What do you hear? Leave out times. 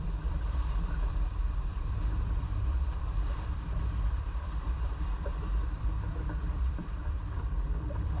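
Steady low rumble of a sailboat under way, with a faint steady hum above it.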